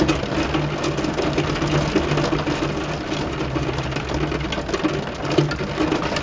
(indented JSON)
{
  "title": "une maison, Trégastel, France - Hail, rain on a velux window [Tregastel]",
  "date": "2019-04-22 15:27:00",
  "description": "Grêle tombant sur le velux de la salle de bain.\nHail falling on the velux window of the bathroom.\nApril 2019.",
  "latitude": "48.81",
  "longitude": "-3.50",
  "altitude": "49",
  "timezone": "Europe/Paris"
}